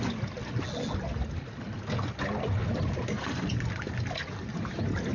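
Water trickling and sloshing aboard a fishing boat at sea, with scattered light clicks and knocks.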